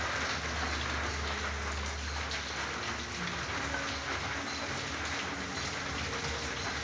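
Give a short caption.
Steady rain falling on a corrugated tin roof, a dense, even hiss of drops.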